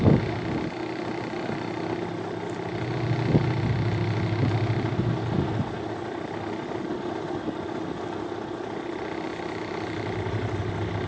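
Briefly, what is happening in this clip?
Low engine drone from a large ship passing in the channel, swelling and fading.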